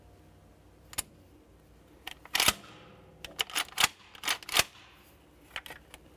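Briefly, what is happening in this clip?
Metallic clacks and rattles of a Mossberg 590M 12-gauge pump-action shotgun's slide and box magazine being worked by hand. There are two harder clacks.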